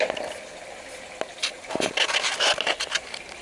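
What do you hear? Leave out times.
Bursts of rustling with sharp clicks mixed in.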